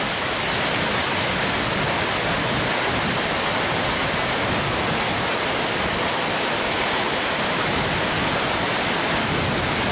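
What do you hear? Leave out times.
Steady wash of surf breaking and running up a sandy beach.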